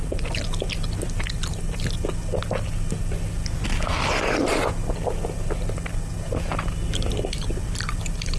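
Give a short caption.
Close-miked eating of rice and fried fritters by hand: chewing with wet mouth clicks and smacks, with soft crunches of fried batter.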